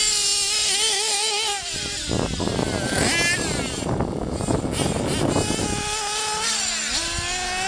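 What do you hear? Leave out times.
Nitro engines of HPI Trophy Truggy 4.6 radio-controlled trucks, small two-stroke glow-fuel engines, screaming at high pitch and revving up and down over and over as the throttle is worked. More than one engine is sometimes heard at once, their pitches overlapping.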